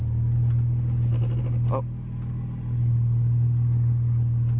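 Mk5 Toyota Supra engine running steadily at low idle, heard from inside the cabin as the car creeps in reverse. It eases off briefly about two seconds in.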